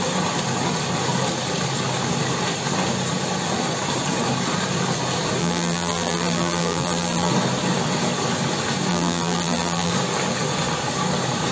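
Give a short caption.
Steady fizzing hiss of air bubbles streaming up through the water column of a DIY bubble-wall fountain, fed through an air stone, with the even hum of the air pump underneath.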